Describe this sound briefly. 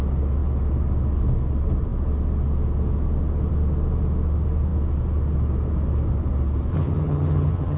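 Inside the cabin of a 2011 Alfa Romeo MiTo 1.3 JTDm, its four-cylinder turbodiesel drones low and steady over tyre and road noise while cruising.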